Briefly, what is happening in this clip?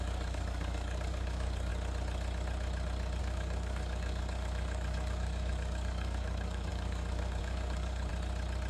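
1952 Farmall Super M's carbureted four-cylinder engine running on full choke just after a hard cold start.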